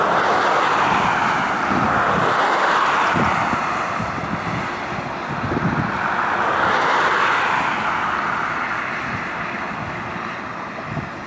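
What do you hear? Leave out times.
Freight train of coal hopper cars rolling slowly past, with a steady rumble of wheels and a clatter of clicks and knocks from wheels and couplers.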